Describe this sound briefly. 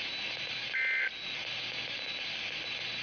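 NOAA Weather Radio receiver sending the EAS end-of-message data tones.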